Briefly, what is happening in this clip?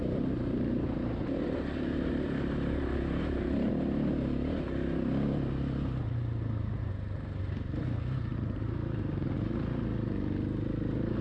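Single-cylinder enduro motorcycle engine running while riding off-road, its pitch rising and falling with the throttle.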